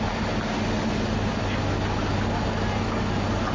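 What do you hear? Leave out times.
HLB electric multiple-unit passenger train passing close by on the station tracks.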